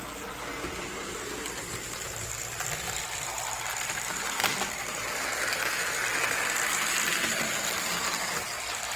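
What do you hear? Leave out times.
HO scale model steam locomotive running around the layout: its small electric motor and gears whir over the rattle of wheels on track, with a couple of sharp clicks.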